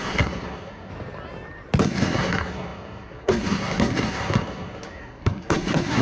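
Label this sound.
fireworks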